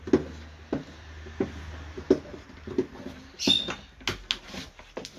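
Irregular light clicks and taps, roughly two a second, over a low hum, with a brief high squeak about three and a half seconds in.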